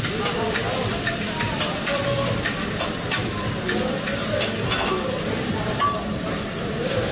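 Meat and vegetables sizzling on a hot teppanyaki griddle, with a metal spatula scraping and clicking against the steel plate many times.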